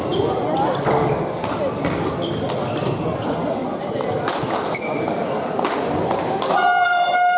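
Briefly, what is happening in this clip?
Echoing sports-hall ambience of chattering voices with sharp knocks of shuttlecock hits from play on the courts.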